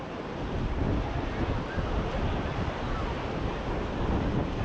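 Ocean surf breaking and washing on the beach, with wind buffeting the microphone.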